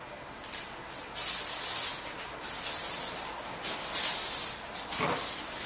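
Broom sweeping a floor: about five short brushing strokes, roughly one a second, with a hissy, high-pitched sound.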